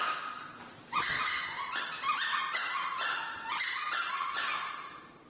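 Chihuahua puppy chewing a plush squeaky toy, its squeaker squeaking again and again, about two squeaks a second, then stopping near the end.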